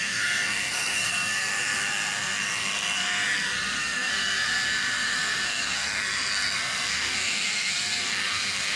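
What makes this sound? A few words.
beard trimmer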